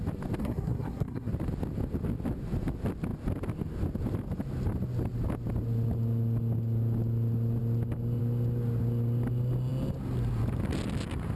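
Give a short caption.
Mazda Miata's four-cylinder engine heard from inside the cabin, running hard on a wet track with tyre spray.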